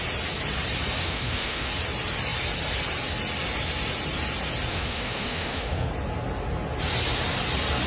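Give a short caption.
Gravity-feed paint spray gun hissing steadily as it sprays metallic paint at a lowered air pressure of about half a bar.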